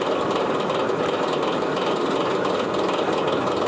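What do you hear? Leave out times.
Powered log splitter running steadily while logs are driven through its steel wedge.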